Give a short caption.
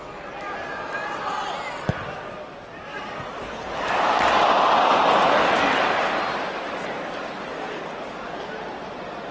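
Football stadium crowd noise that swells and fades.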